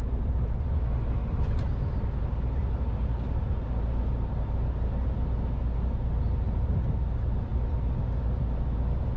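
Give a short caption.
MAN truck driving at a steady pace: a continuous deep rumble of engine and tyres with a faint steady hum above it.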